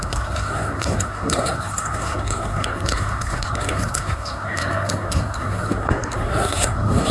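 Kitten chewing and biting at the skin of a bitter melon: faint scattered crunching ticks, with one sharp click about five and a half seconds in.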